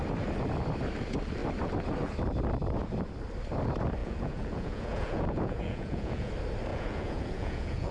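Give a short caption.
Loud, steady wind noise on the microphone of a mountain bike rider's camera at speed down a dirt trail, mixed with a constant rough rattle of the bike over the ground.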